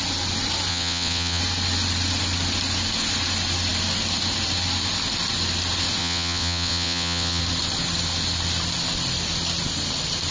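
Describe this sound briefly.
Heavy downpour: a steady hiss of rain falling on ground, roofs and trees, with a low rumble underneath that swells and fades.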